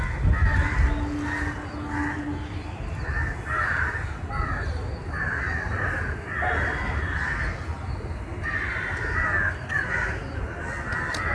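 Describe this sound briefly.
Crows cawing again and again, call after call, over a low rumble.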